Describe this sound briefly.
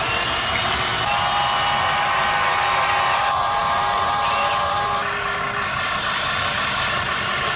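Huina RC excavator's electric motors whining steadily as it swings and works its boom, the whine's pitch shifting as different motions start and stop.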